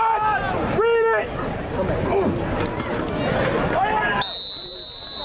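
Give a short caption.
Spectators' voices talking and shouting.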